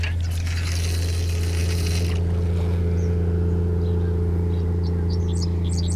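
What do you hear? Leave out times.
A steady low machine hum with evenly spaced overtones, holding one pitch.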